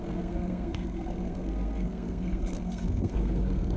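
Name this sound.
car engine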